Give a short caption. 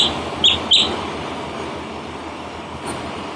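Duckling peeping: nine short, high peeps in quick runs of two or three, with pauses between the runs.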